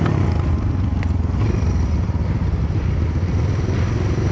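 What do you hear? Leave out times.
Dirt bike engine revving up and down as it is ridden.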